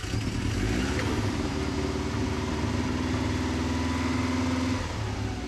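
Subaru Impreza WRX GC8's flat-four engine running at idle after half a year standing, now that it has been refuelled; its level and pitch drop slightly about five seconds in.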